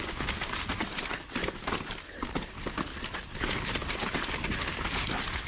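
Mountain bike riding down a rough dirt trail, heard from a camera mounted on the bike: a steady rumble of tyres and wind, with rapid, irregular clattering of chain and frame over roots and bumps.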